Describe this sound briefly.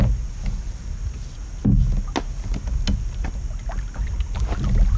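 Fishing kayak being paddled.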